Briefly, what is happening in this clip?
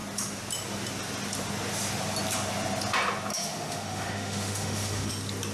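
Chopsticks and a rice scoop clicking and clinking against bowls and a metal rice-cooker pot as people eat, a few sharp clicks standing out, over a steady low hum.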